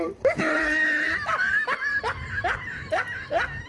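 A person's high-pitched laughter: a held cry, then a run of short laughs, each rising sharply in pitch, about two or three a second.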